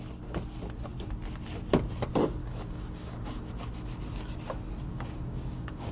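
A long-handled, angled bristle brush scrubbing inside a car's wheel well: a run of short, scratchy strokes, with a few harder ones early and about one and a half seconds in, loosening baked-on burnt tyre rubber. A steady low hum sits underneath.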